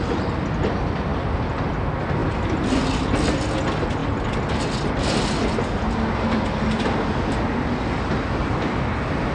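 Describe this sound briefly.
Freight train autorack and tank cars rolling past: a steady noise of steel wheels on rail.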